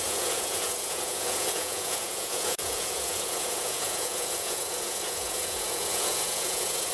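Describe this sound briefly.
Abrasive-wheel chop saw grinding through 1¼-inch round steel bar stock, a loud, steady grinding.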